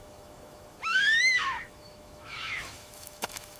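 A bird call: one loud pitched call about a second in that rises and then falls, followed by a fainter, shorter call near the end.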